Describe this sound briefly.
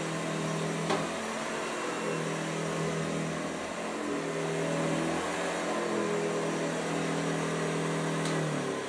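The single-speed 235 W motor of a c.1929 Hoover Model 575 upright vacuum cleaner is running, with the agitator growling on carpet.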